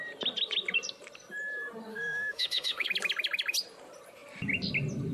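A songbird singing: clear whistled notes and a fast trill of rapidly repeated notes. A low steady hum comes in about four and a half seconds in.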